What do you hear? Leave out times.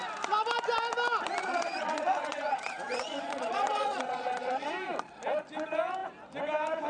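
A man's continuous, rapid speech, the voice of live match commentary, over crowd noise from the spectators.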